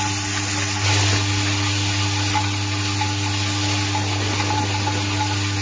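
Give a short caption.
Vibratory bowl feeder running: a steady low hum from its vibrating drive under a dense, sizzling rattle of steel collets jostling in the bowl and along its track. The mix changes abruptly a few times.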